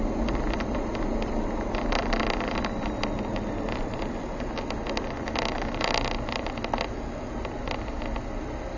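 Vehicle driving slowly over a rough forest road, heard from inside the cabin: a steady low road and tyre rumble with scattered ticks and light rattles, thickest in two clusters around the middle.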